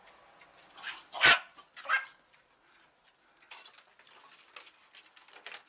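Small dog barking: three sharp barks in quick succession between about a half and two seconds in, the middle one loudest.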